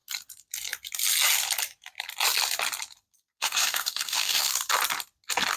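Foil wrapper of a Lorcana trading-card booster pack crinkling as it is torn open and handled, in several short, loud bursts.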